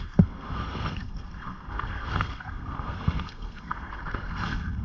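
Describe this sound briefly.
Canoe paddling: a paddle dipping and pulling through the water in steady strokes, with repeated small splashes and water lapping at the hull. Wind rumbles on the microphone throughout.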